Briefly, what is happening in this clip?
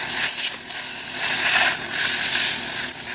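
Compressed-air blow gun hissing as it blasts sawdust out from around a chainsaw carburetor.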